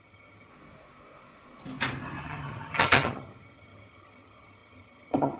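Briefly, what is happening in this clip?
A kitchen cupboard door opening with a rattle and a couple of knocks.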